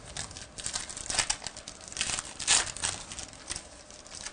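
Foil wrapper of a trading-card pack crinkling and tearing as it is ripped open by hand, a run of crackles loudest about two and a half seconds in.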